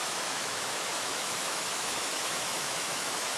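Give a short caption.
Mountain waterfall cascading over rocks in a narrow gorge: a loud, steady rush of falling water.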